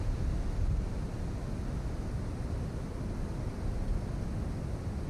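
Wind buffeting the microphone: a steady, gusty low rumble with no other distinct sound.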